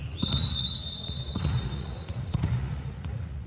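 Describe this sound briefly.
Volleyball rally sounds on a hardwood court.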